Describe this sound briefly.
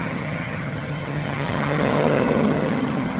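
Boeing 737-800's twin CFM56-7B turbofan engines at takeoff thrust as the jet rolls down the runway.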